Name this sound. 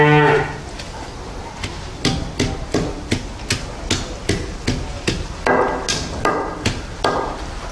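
grinding stone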